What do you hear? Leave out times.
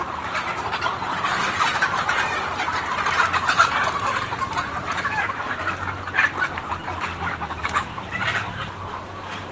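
Large flock of laying hens clucking, many calls overlapping into a continuous chatter.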